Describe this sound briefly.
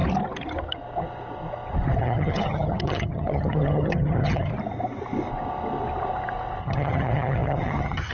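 A diver breathing in a surface-supplied Kirby Morgan helmet underwater.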